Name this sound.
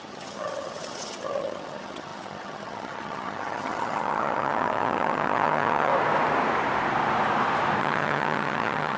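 dog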